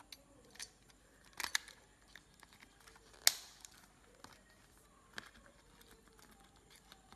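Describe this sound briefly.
Sparse clicks and light handling noises of a battery-powered handheld milk frother being worked loose from its cardboard packaging card.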